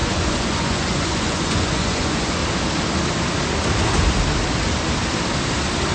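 Rushing water of a rocky stream cascading over boulders, a steady, even noise without breaks.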